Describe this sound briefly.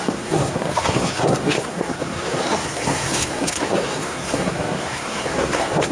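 Wind buffeting the microphone on a small boat at sea, with water splashing and slapping irregularly and a low steady hum underneath.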